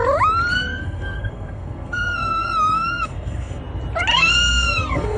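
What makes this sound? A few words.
cat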